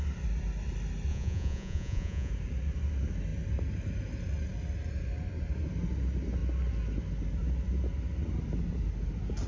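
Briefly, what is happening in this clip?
Wind buffeting a phone microphone outdoors: a loud, uneven low rumble.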